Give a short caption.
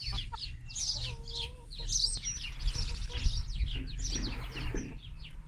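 Small birds chirping busily and without pause, with hens clucking now and then, over a low rumble.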